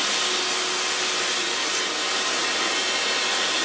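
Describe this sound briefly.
Rotary jade-carving point carver running with a steady whir, its abrasive tip grinding the surface of a dark jade piece.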